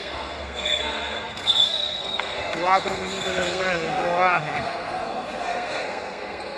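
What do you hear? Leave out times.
Sounds of a basketball game in a gym: the ball bouncing on the court and voices shouting, echoing in the large hall.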